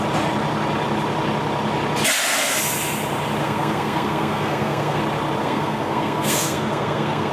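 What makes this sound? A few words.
truck engine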